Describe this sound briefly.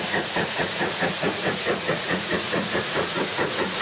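Midland 4F 0-6-0 steam locomotive working hard with a train, its chimney exhaust beating in a rapid, even rhythm over a hiss of steam as it approaches and passes close by; the beats carry on as its coaches roll past.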